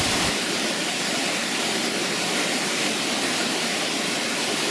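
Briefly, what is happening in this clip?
Waterfall cascading down stepped rock ledges into a pool: a steady, unbroken rush of falling water.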